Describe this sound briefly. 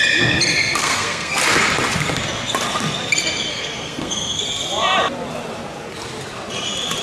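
Badminton rally in a large hall: rackets cracking against the shuttlecock and court shoes squeaking in short high chirps as the players lunge and push off, repeated throughout.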